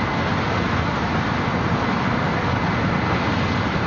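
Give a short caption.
Case IH 8250 combine harvesting standing corn with a Drago GT corn header: a steady mechanical drone of the engine and threshing, with a thin high whine running through it.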